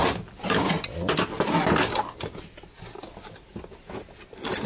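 Clicks, knocks and clatter of a screwdriver and hands working the plastic stand column of an LCD monitor on a metal-topped bench, the column's plastic cover coming loose. A dense run of knocks in the first two seconds or so, then quieter, with another short clatter near the end.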